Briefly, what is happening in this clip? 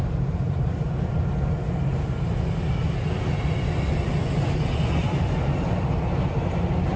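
Work train of flatcars loaded with rail rolling past on the track: a loud, steady low rumble of wheels and cars.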